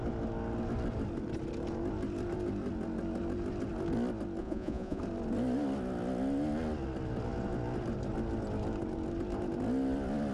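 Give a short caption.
Dirt bike engine running on a rocky single-track trail, its pitch rising and falling constantly as the throttle is opened and closed.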